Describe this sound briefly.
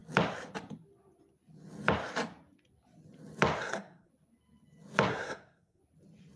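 Kitchen knife slicing a large sausage into rounds on a cutting board.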